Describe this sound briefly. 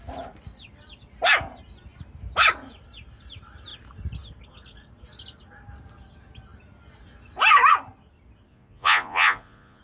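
A Jack Russell–Chihuahua cross puppy barking in short bursts, about ten barks, some coming in quick pairs or threes. Young chicks peep faintly and rapidly between the barks.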